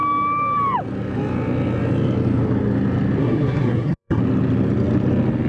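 Powerboat engines running steadily, with a high held tone over them for about the first second. The sound cuts out for an instant about four seconds in.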